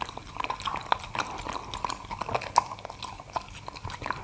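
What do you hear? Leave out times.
A small dog lapping and licking thick kibble-and-oatmeal mush from a glass mug: quiet, irregular wet smacks and clicks.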